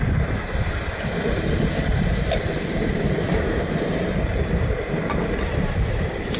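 Wind buffeting the microphone outdoors: a loud, uneven rumble, with a few faint clicks.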